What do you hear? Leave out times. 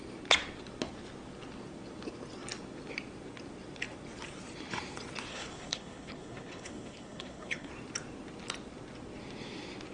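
Metal fork clicking and scraping against a frozen-meal bowl as food is picked through. About a dozen scattered sharp clicks.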